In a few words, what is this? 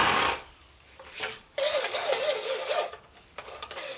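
power drill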